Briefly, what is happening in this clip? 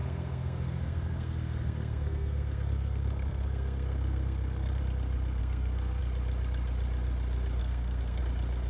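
Cessna 172 Skyhawk propeller engines running at taxi power close by, a steady low drone.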